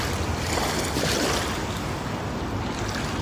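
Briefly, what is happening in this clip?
Water lapping in the shallows and wind on the microphone, a steady rushing noise.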